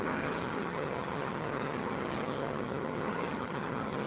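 Air-cooled Volkswagen flat-four engines of Formula Vee race cars running steadily at speed.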